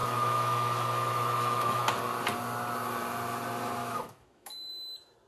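De'Longhi Magnifica Evo automatic espresso machine running with a loud, steady hum as it pours frothed milk, stopping abruptly a little before the end. A short high beep follows.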